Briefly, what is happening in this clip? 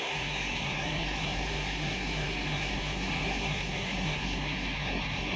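Steady hiss with a low electrical hum.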